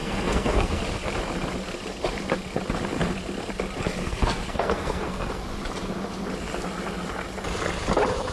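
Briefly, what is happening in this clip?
Mountain bike rolling along a dirt forest trail: tyres on dirt and roots with steady rolling noise, and the bike clattering in repeated short knocks over bumps.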